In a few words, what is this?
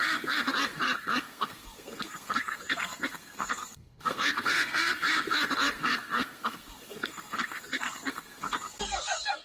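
duck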